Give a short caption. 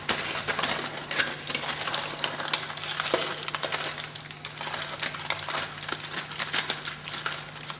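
Aluminium foil crinkling and crackling as hands squeeze and fold it: a dense, continuous run of fine crackles, over a faint steady hum.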